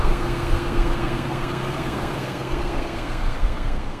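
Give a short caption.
Mercedes-Benz Unimog U 5023 truck with a 5.1-litre four-cylinder engine running under load as it drives over gravel and rock, with tyre and road noise.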